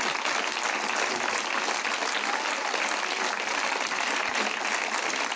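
Audience applauding steadily, a dense wash of many hands clapping, fading out near the end.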